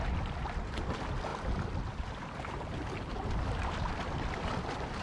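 Wind buffeting the microphone with a steady low rumble, over small sea waves lapping and splashing against rocks.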